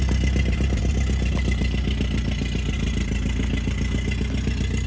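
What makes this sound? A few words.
car engine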